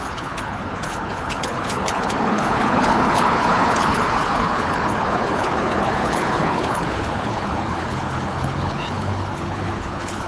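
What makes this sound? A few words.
car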